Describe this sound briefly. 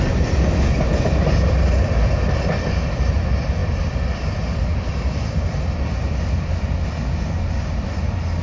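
Rear hopper cars of a freight train rolling away on the track. The wheel rumble and rail clatter fade steadily as the train recedes.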